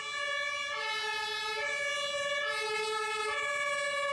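German two-tone emergency-vehicle siren (Martinshorn), loud, switching back and forth between a low and a high note about once a second.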